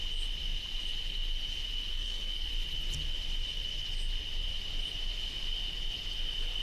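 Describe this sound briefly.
Chorus of night insects holding one steady, high-pitched trill, with a low rumble underneath.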